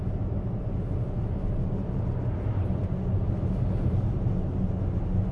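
A car being driven at steady speed, heard from inside the cabin: an even, low rumble of tyre and road noise with no changes.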